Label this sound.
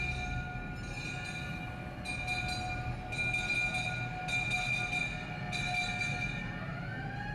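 fire engine bell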